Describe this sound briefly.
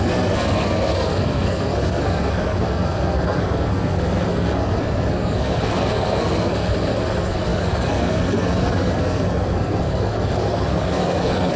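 Steady low drone of a boat engine, mixed with wind and water noise.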